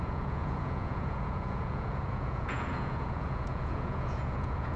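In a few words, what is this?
engine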